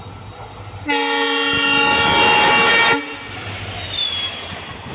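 Indian Railways diesel locomotive running as it approaches and passes, with its horn blown once for about two seconds, starting about a second in and cutting off sharply.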